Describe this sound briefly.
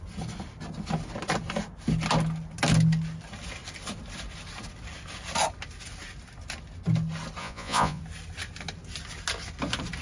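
Hand scraper rasping at crusted grime and old coating on the bare steel inner rear wheel arch of a 1972 Toyota Celica, in irregular strokes. Several sharp knocks against the metal stand out.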